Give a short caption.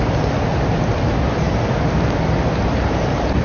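Steady rain falling on leaves and vegetation: a constant hiss with scattered small drop ticks.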